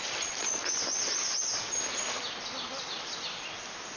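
A small songbird singing a rapid, high-pitched jumble of notes for about two and a half seconds, trailing off softly. Footsteps and brush rustling underneath.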